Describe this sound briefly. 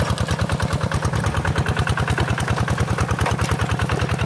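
Single-cylinder diesel engine of a two-wheel hand tractor running steadily with a rapid, even thumping beat as it pulls its steel cage wheels through paddy mud.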